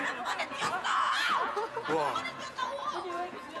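Several people's voices chattering over one another, with a louder outburst a little over a second in.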